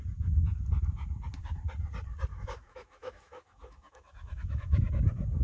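A dog panting quickly and evenly after running, over a low rumble that fades out for about a second partway through.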